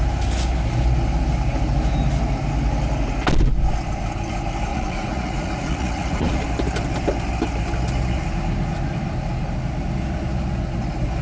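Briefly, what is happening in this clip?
Car engine idling with a low steady rumble, heard from inside a stopped car's cabin.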